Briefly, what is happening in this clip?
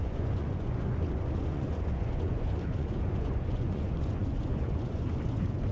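Wind rushing and buffeting over the helmet-mounted microphone of a moving sport motorcycle, with the bike and its tyres running underneath.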